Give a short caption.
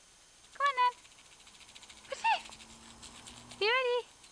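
Kittens meowing.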